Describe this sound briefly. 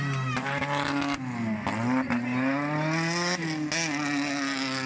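Hatchback race car engine at high revs on a muddy dirt track.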